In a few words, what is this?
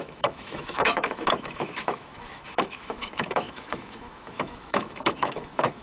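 wooden clock case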